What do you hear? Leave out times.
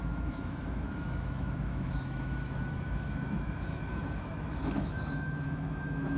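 Moka 14 diesel railcar running and accelerating, heard from inside: a steady low engine hum under a whine that rises slowly in pitch as it gathers speed.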